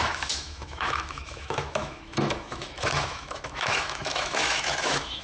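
Cardboard toy packaging being pulled apart and torn by hand: irregular crackles and rips, several in a row.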